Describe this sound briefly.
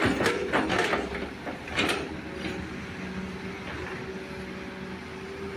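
Crawler excavator's diesel engine running steadily under load while it digs and loads soil. Bouts of clatter come as earth and rocks drop from the bucket into a steel dump-truck bed.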